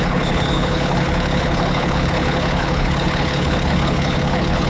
Praha-Vršovice railway station (Nádraží Praha-Vršovice) is a railway station located in Prague 4 at the edge of Vršovice and Nusle districts, The station is located on the main line from Praha hlavní nádraží to České Budějovice, and the local line to Dobříš and Čerčany via Vrané nad Vltavou. This is the area under the Bohdalec hill with locomotive depo and turntable.
Binaural recording
17 July 2013, 16:08